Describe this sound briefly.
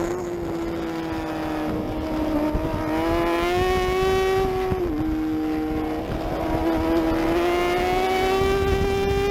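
Racing superbike engine at high revs, pitch climbing in long pulls. Each pull is broken by a quick drop at an upshift, with a few short easings off the throttle before it pulls again. Wind rush runs underneath.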